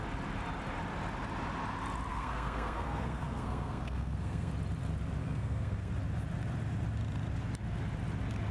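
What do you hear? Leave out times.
Vehicles driving along a street with a steady low engine rumble: first an SUV pulling a trailer loaded with an old truck.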